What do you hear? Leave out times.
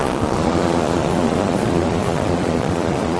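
Atlantic Ocean surf.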